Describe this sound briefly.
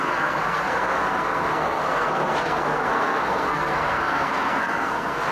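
Road traffic passing on the street below.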